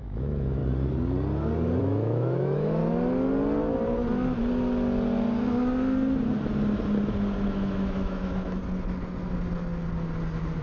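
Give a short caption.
Motorcycle engine pulling away and accelerating.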